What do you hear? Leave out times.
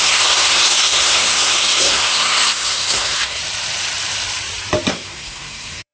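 Food sizzling in hot oil in a pan, with stirring and scattered crackles. It comes in several short clips joined by abrupt cuts.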